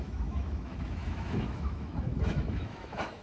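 NZR Ab class 4-6-2 steam locomotive and tender rolling slowly past at close range, with a few sharp knocks in the second half. Heavy wind buffets the phone microphone as a low rumble that eases about two and a half seconds in.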